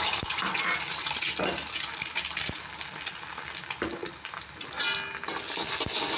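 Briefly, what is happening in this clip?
An egg hitting hot oil in a wok, sizzling at once with a sudden start and frying on steadily. A metal spatula scrapes and clinks against the wok as the egg is broken up.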